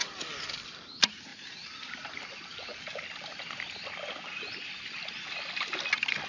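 Water trickling and dripping in small splashes around a kayak, with one sharp click a little over half a second in.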